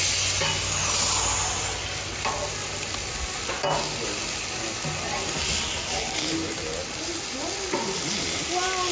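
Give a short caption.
Fish fillets sizzling on a gas barbecue's flat hotplate as they are flipped with a metal spatula.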